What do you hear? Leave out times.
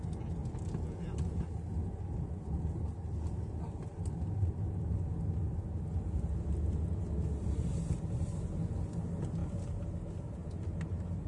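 Steady low road and engine rumble heard from inside a moving car's cabin.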